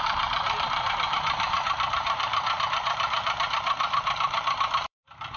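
Small engine of a miniature working-model cement concrete mixer running steadily with a rapid, even pulsing. The sound breaks off for a moment about four and a half seconds in, then carries on.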